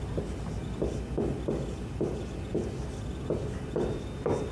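Dry-erase marker writing on a whiteboard: a faint string of about a dozen short, irregular marker strokes.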